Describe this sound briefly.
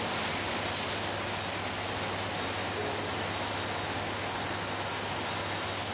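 Steady factory-floor machinery noise from a glass cutting line: an even, loud hiss over a constant low hum.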